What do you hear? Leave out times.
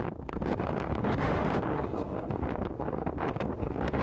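Wind buffeting a phone's microphone in uneven gusts.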